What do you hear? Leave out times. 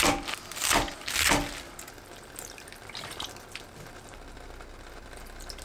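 Liquid seasoning poured from a bottle into a metal measuring spoon, spoonful after spoonful, and tipped into a clay pot of water, with trickles, drips and small splashes.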